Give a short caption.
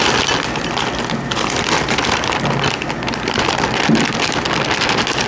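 Frozen corn kernels clicking as they are shaken out of a crinkling plastic bag into a glass bowl: a scatter of small ticks and rustles.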